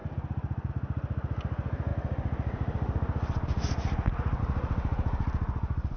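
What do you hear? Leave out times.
Honda Super Cub's single-cylinder four-stroke engine running with wind noise as the bike slows.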